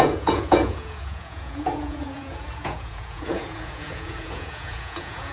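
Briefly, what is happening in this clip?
Food sizzling in a cooking pan.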